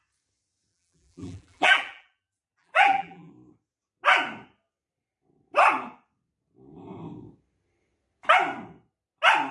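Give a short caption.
Long-coat German Shepherd puppy barking in protest at its owner.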